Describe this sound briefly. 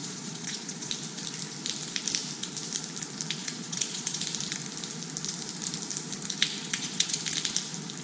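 Water dripping and falling from the roof of a rock cave onto wet rock: a steady patter with many sharp drip splashes.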